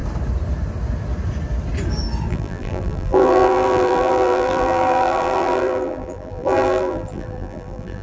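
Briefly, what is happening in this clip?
CSX diesel freight locomotive's multi-chime air horn blowing a long blast, a short one and another long one over the steady rumble of the passing train.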